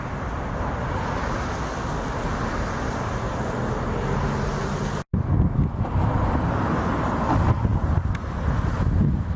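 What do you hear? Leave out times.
Steady rushing traffic noise from the road and railway along the causeway.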